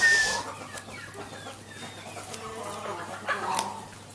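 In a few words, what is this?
chicken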